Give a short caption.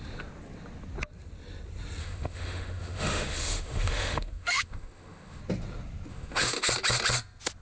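Airsoft guns firing.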